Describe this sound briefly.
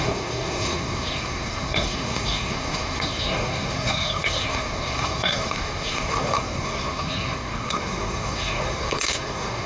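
Metal hand tools clinking and scraping against the motor housing and stator of a vintage Sprayit diaphragm airbrush compressor as it is taken apart. Scattered sharp metallic clicks come first.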